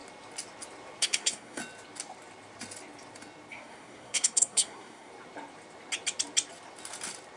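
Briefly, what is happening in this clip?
Young blue tit pecking at seed in a metal bowl.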